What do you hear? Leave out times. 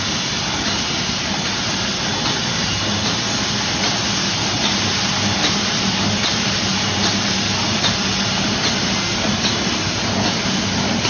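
ZY440 automatic book endsheet gluing machine running.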